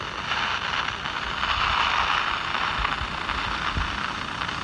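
Steady hiss of radio static from a Panabox spirit box, with a few faint low thumps. The caption "Hear me" marks a voice in the static that the investigators take for a spirit speaking.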